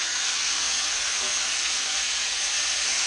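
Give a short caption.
String beans, freshly steamed and still wet, sizzling steadily in hot butter and olive oil in a cast-iron skillet alongside pork chops.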